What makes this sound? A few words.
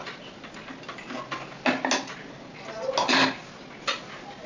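sewing machine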